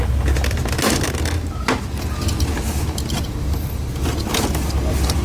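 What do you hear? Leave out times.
Handling noise from a clear plastic blister tray and an action figure being worked free of its ties.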